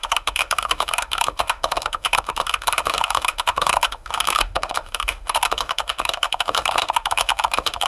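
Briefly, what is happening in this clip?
Razer BlackWidow V4 Pro full-size mechanical keyboard with Razer Yellow linear switches being typed on. Short runs of keystrokes with pauses come first.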